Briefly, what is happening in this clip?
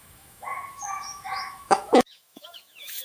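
Aseel rooster calling in bursts of rapid pulsing clucks.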